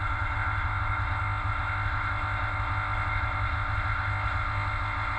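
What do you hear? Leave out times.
Onboard sound of a Mikado Logo 600 SX electric model helicopter in flight, picked up by a camera bolted to its frame. A steady, high-pitched motor and gear whine runs over the low drone of the main rotor.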